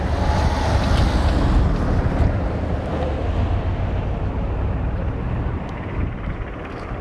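Wind buffeting the camera microphone: a steady low rumble with a rushing noise over it, easing slightly about two-thirds of the way in.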